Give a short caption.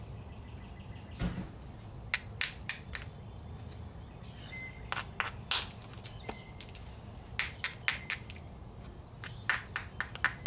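Quartzite hammerstone tapping and rubbing the edge of an Edwards chert biface: quick clusters of sharp stone-on-stone clicks with a glassy ring, the kind of edge battering and abrasion that prepares striking platforms. A few heavier single knocks stand out among them.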